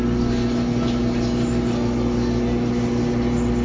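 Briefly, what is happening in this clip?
A steady hum with several held tones, under faint light rattles of seasoning being shaken from a shaker onto raw meat.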